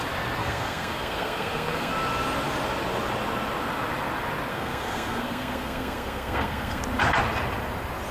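Diesel wheel loader running steadily while plowing snow. Two sharp knocks come about six and a half seconds in, the second louder.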